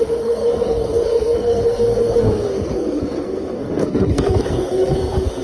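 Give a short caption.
Razor electric mini dirt bike's motor whining at a steady pitch while riding.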